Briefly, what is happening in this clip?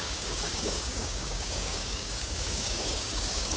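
Small lake waves lapping and splashing against the shore in irregular washes, over a steady low rumble.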